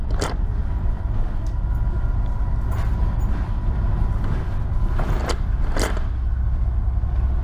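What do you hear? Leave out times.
A double-decker bus's diesel engine running, heard from inside on the upper deck: a steady low rumble that swells and eases as the bus pulls along and slows.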